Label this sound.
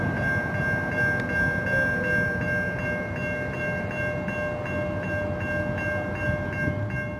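light-rail train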